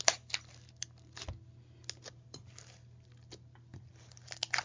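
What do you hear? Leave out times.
Clear-glue slime squished and pressed by hand, giving scattered sharp clicks and pops.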